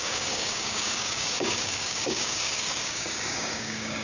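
Raw chicken wings sizzling as they are laid into the hot air-fryer basket of a Ninja Foodi Max grill, searing on contact: a steady hiss with a couple of soft taps as pieces go in, easing slightly near the end.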